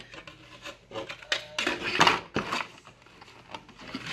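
Irregular scraping and rubbing on a hard plastic armor belt as a glued rivet is worked and pried out, loudest about two seconds in.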